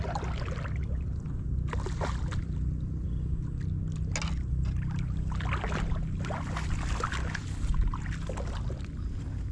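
Water splashing and sloshing in short irregular bursts as a hooked fish fights at the surface, over a steady low rumble of wind on the microphone.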